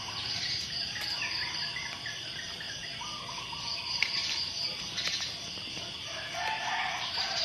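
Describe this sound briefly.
Insects chirping in repeated short pulsing trills, with birds calling here and there.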